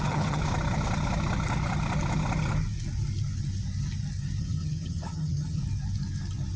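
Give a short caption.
A steady low engine hum from an idling motor.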